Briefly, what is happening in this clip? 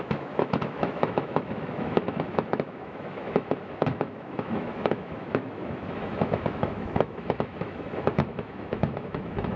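Aerial fireworks shells bursting.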